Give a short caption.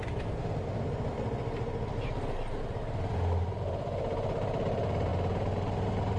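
Bajaj Avenger motorcycle's single-cylinder engine running steadily while riding on the road, its pitch dropping and rising several times with speed and gear changes.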